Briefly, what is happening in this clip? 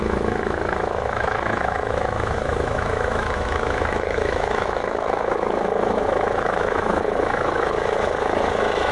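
Helicopter with a shrouded tail rotor hovering low and landing, rotor and turbine engine running.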